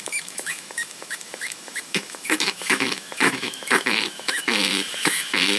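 Juvenile little red flying-fox snuffling: short, noisy breaths through a swollen, congested nose, a little over two a second from about two seconds in, the last ones longer. Faint small clicks of her feeding at the syringe come before.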